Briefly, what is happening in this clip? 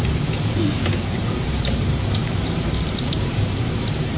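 A steady low rumble, with scattered light clicks and rustles as plastic wiring connectors and corrugated wire loom are handled inside an outboard motor's engine bay.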